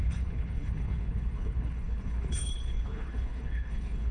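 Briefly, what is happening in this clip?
Keisei commuter train running along the track, heard from inside the driver's cab: a steady low rumble of motors and wheels.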